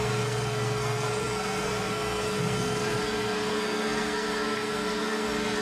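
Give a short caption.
Tormach PCNC 1100 CNC mill cutting aluminum with an end mill, milling a deep pocket under a coolant spray.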